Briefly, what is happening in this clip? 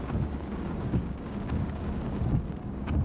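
Heavy rain falling in a summer thunderstorm.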